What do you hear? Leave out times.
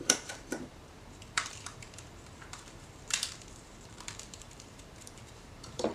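Kitchen handling sounds while raw turkey wings are being seasoned on a plastic tray.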